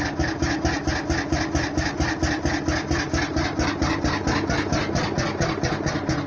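Krimo single-cylinder 21.9-litre hot-bulb oil engine running steadily, its exhaust pulses making an even, rapid beat.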